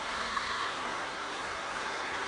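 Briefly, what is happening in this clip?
Concert audience in a large hall: a steady wash of crowd noise, voices and clapping blurred together while the stage is still dark.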